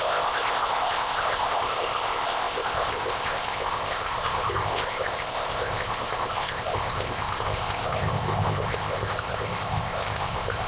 種瓜坑溪, 成功里 - Stream sound
Small streams, In the middle of a small stream
Zoom H2n MS+ XY+Spatial audio